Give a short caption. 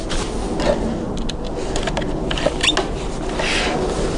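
A few faint clicks of handling.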